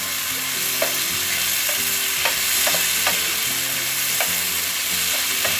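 Chilli chicken with capsicum and onion sizzling in oil in a non-stick wok while a spatula stirs and mixes it, with sharp irregular clicks as the spatula knocks against the pan.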